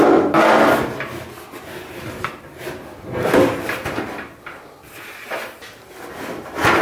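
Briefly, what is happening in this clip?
Metal dryer drum scraping and knocking against the sheet-metal cabinet sides as it is lowered into the dryer.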